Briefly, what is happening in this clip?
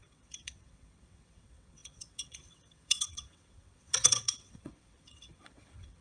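Wooden lace bobbins and pins being handled, giving scattered light clicks and small clinks.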